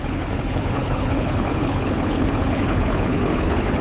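Lifted GMC pickup truck's engine idling steadily, a low even rumble.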